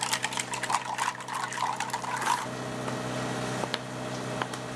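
Water and ice cubes splashing and clinking in a clear plastic cup for about two and a half seconds, then two light clicks of ice cubes on a wet tabletop, over a steady background hum.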